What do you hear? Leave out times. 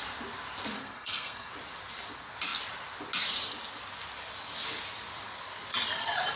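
Metal spatula scraping and clanking against a steel wok while soy-sauce rice noodles are stir-fried, over a steady sizzle.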